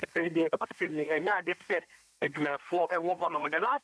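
A man speaking over a telephone line, his voice narrow and thin from the phone's limited bandwidth.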